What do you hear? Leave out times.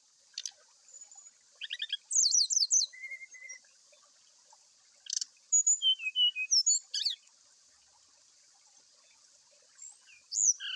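Brown-chested jungle flycatcher singing in short bursts of rapid high notes and sweeping whistles.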